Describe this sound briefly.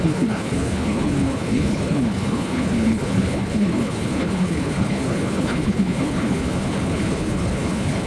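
Steady airliner cabin hum inside a Boeing 777-200, with a low murmur of passenger voices.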